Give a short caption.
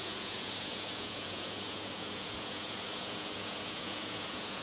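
Gravity-feed paint spray gun hissing as it sprays polyester primer, run at high air pressure for its larger tip.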